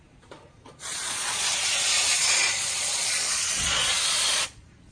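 Handheld spray gun hissing in one continuous blast of about three and a half seconds, starting and cutting off abruptly, as it cleans dirt out of an automatic transmission's valve body.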